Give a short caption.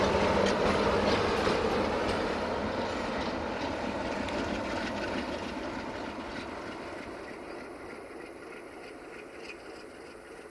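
Electroputere ND2 (060-DA) diesel-electric locomotive with a Sulzer engine running light past.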